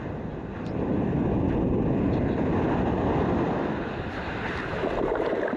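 Shore-break waves washing up a beach, with wind buffeting the microphone; the surf swells about a second in and eases again, and near the end there are a few short splashes of water close by.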